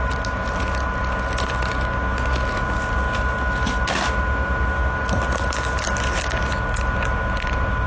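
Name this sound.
snack wrapper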